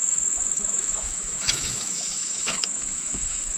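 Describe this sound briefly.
Steady high-pitched insect drone, one unbroken tone.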